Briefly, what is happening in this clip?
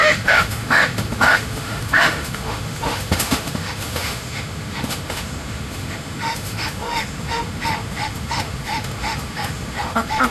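Domestic ducks quacking.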